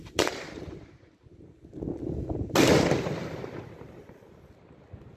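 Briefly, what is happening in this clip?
Ground firecrackers going off.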